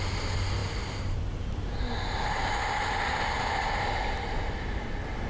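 A woman's deep breath in, then a long, audible breath out that begins about one and a half seconds in.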